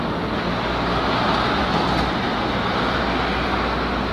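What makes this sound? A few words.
traffic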